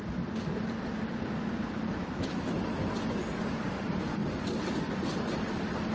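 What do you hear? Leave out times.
A Seoul Metro Line 1 rheostatic-control electric multiple-unit train running close past, a steady rumble of wheels and running gear with repeated clacks as the wheels cross rail joints.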